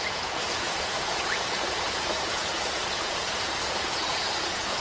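Steady water ambience: an even hiss of running water with no change in level.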